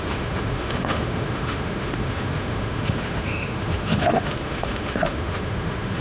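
Knife tapping and scraping on a wooden cutting board as a fish is gutted: a few scattered sharp taps and a short scrape near the end, over a steady quiet hiss.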